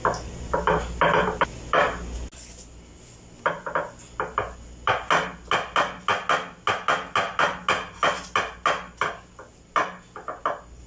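A metal spoon pressing shredded kunafeh dough down into a glass baking dish: a few scattered taps, then a steady run of about three short taps a second.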